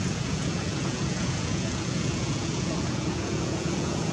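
Steady outdoor background noise: an even hiss with a low hum, like distant road traffic.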